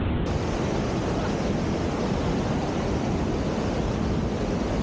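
Steady rushing of a waterfall's falling water, an even noise with no breaks, growing brighter abruptly about half a second in.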